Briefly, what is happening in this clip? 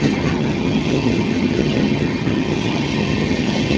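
Express passenger train passing at high speed behind a WAP-7 electric locomotive.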